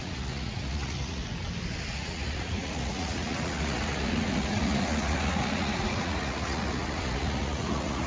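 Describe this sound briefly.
Street traffic on a wet, slushy road.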